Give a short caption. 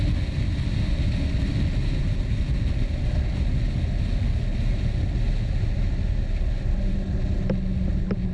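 A motor vehicle's engine running at a steady pitch under heavy wind noise on the action camera's microphone.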